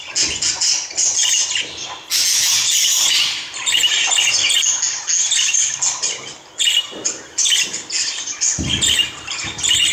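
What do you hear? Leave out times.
Budgerigar warbling and chattering: a near-continuous run of quick high chirps, squawks and clicks.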